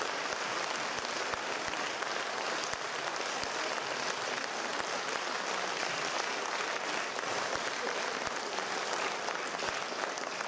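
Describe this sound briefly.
Concert audience applauding steadily and at full strength throughout.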